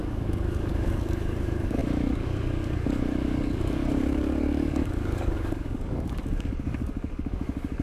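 Trail motorcycle engine running under way, with clatter and scraping from the bike over a rough track. Near the end the engine note changes to a fast, even pulsing.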